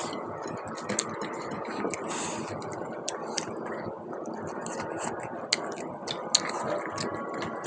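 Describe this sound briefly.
Close-up eating sounds of two people eating rice and curry with their hands: chewing and the squelch and scrape of fingers mixing rice on plates.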